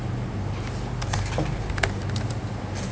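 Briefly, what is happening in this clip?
Laptop keyboard keys tapped in irregular clicks as shell commands are typed, over a low steady electrical hum.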